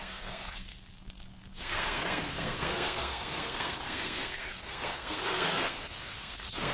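Soapy car-wash spray hissing steadily from a wash nozzle against the car's lower bodywork. It cuts out briefly about a second in, then resumes.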